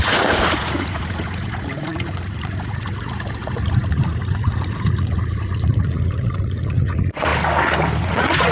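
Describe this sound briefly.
Shallow, muddy pond water being churned, with a quick run of small splashes and sloshes.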